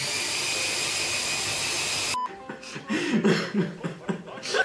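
Electric hand-held immersion blender running steadily with a whining motor as it purees a persimmon and banana smoothie, then cutting off suddenly about two and a half seconds in. Quiet laughing voices follow.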